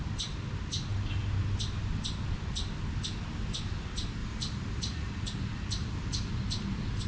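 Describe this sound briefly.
Eastern chipmunk chipping.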